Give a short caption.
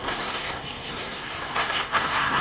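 Hands handling small parts of a crane model kit in its plastic packaging tray.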